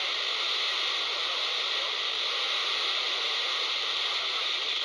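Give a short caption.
Steady FM static hiss from a handheld scanner's speaker on 27.78 MHz, the UK FM CB channel, with the weak skip signal sunk in the noise.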